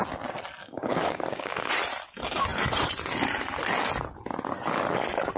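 Hard, frozen snow crunching underfoot in uneven bursts of about a second each.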